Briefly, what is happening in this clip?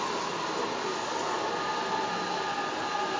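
JR East E233-series electric train pulling into the platform as it arrives: a steady rush of wheels on rail, with a whine whose pitch slowly falls as the train slows.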